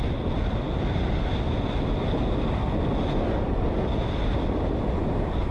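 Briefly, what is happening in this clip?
Wind rushing over the microphone of a bicycle speeding downhill: a loud, steady roar of air with road rumble underneath. A thin high tone comes and goes over it.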